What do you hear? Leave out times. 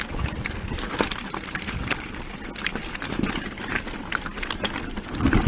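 Electric mountain bike descending a loose, rocky trail: tyres crunching over stones.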